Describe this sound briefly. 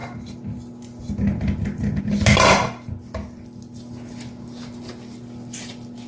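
Metal spring-handled meatball scoop scraping and knocking against a stainless-steel mixing bowl while scooping ground-beef mix.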